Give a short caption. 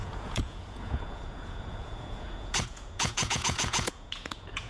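Airsoft guns firing.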